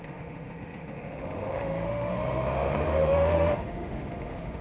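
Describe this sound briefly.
Moped engine running under way, heard through the camera's built-in microphone.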